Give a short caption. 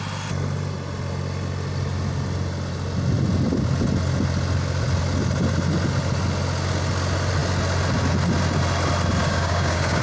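Massey Ferguson tractor's diesel engine running steadily.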